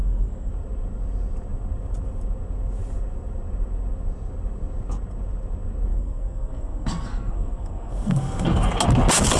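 Steady low rumble of a car driving, heard from inside the cabin, with a brief knock about seven seconds in. Near the end, a sudden, very loud collision: a crash followed by heavy rattling and scraping noise.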